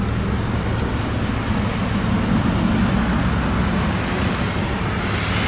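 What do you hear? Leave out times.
Steady low drone of motor vehicle engines with road-traffic noise.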